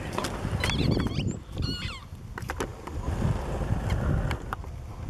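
A squeaky rubber toy ball being squeaked by a dog chewing it through its gift wrapping. There are two short, wavering squeaks, about a half and one and a half seconds in, over a low rumble.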